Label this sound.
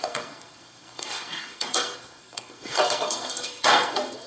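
hammer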